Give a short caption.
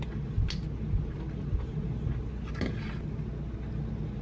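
A few sharp clicks and taps of kitchen utensils: metal tongs clicking as a fried tofu ball is set on a plate of tteokbokki.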